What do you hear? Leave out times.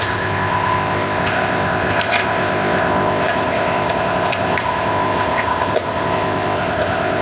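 A steady machine hum with a low drone runs throughout, and a few sharp metallic clinks of hand tools are heard over it.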